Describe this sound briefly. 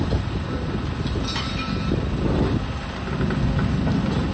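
Tracked demolition excavator running while its attachment breaks up a concrete floor slab.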